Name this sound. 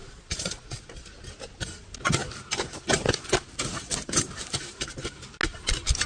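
axe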